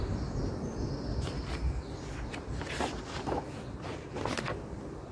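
Paper pages of a picture book being handled and turned: a few short, crisp rustles and flicks, sharpest about four and a half seconds in, over faint outdoor background.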